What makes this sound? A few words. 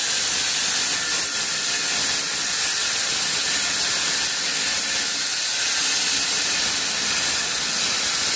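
circular saw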